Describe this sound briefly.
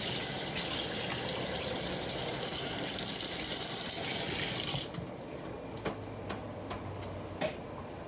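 Two sharp knocks.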